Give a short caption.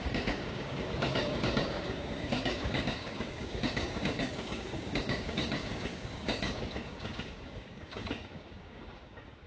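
Train wheels running over rail joints in a clickety-clack.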